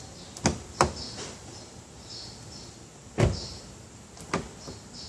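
Hyundai Sonata (LF) door locks unlocking automatically as the owner approaches, with two sharp clunks close together about half a second in. Near the middle comes a heavier thump as the driver's door latch releases and the door is pulled open, followed by a lighter click.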